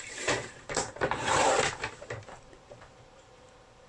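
A paper trimmer's scoring blade carriage being run along its rail over patterned scrapbook paper to score a fold line. A couple of light clicks are followed by a short scraping swish about one and a half seconds in.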